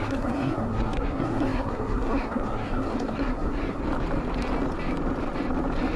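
Mobility scooter running fast over a rough gravel road: a loud, steady rumble and rattle of tyres and frame over the bumpy surface, with wind on the microphone.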